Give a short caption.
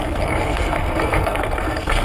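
Mountain bike riding fast along dirt singletrack: the front tyre rumbles over the trail while tall grass and brush swish against the wheel and fork, with frequent short knocks and rattles from bumps.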